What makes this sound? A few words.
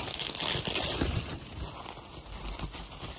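paper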